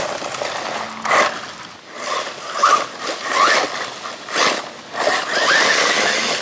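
RLAARLO 1/14 brushless 4WD RC buggy driving hard over loose dirt: tyres scrabbling and throwing dirt in repeated bursts as the throttle is punched, with the brushless motor whining up briefly under several of them.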